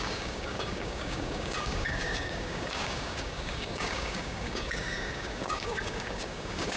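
A badminton rally: rackets striking the shuttlecock about seven times, roughly once a second, with short squeaks of court shoes on the floor between hits.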